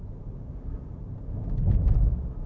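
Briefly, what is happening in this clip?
Steady low road and engine rumble of a car driving in city traffic, heard from inside the cabin.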